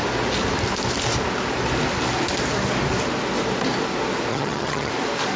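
Brown paper mailer crinkling as a cable is pulled out of it and handled, with a few light clicks and one sharper tap about three and a half seconds in, over a steady background hum.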